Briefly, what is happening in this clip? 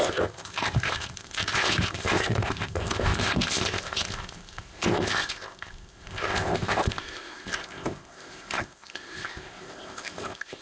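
Handling noise on a small plastic pedal boat: irregular knocks, bumps and rustles as a small trout is unhooked and laid in the footwell.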